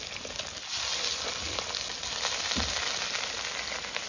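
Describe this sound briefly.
Small crucian carp and stone moroko frying in hot oil, with a steady sizzle.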